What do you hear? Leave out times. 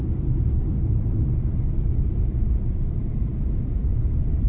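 Steady low road and engine rumble heard inside a moving car's cabin at highway speed.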